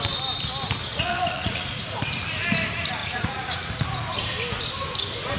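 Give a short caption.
Basketball game in a large gym: the ball bouncing on the hardwood floor, many short sneaker squeaks, and indistinct calls from players and spectators, all echoing in the hall.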